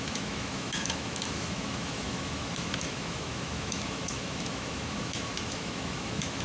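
Torque wrench clicking as the camshaft cap bolts on a Triumph cylinder head are tightened to spec. About ten sharp metallic clicks come singly or in quick pairs over a steady low shop hum.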